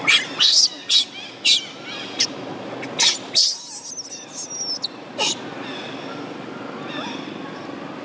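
Infant macaque screaming in short, high-pitched distress cries, about eight in the first five and a half seconds, while its mother pins it down.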